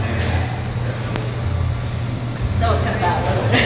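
Voices talking in a large room over a steady low rumble, with speech clearest near the end and a single sharp click about one and a half seconds in.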